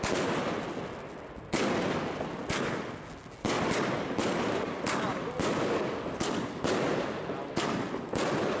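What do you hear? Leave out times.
Three Rainbow Twinkler fireworks cakes with 30 mm tubes firing together.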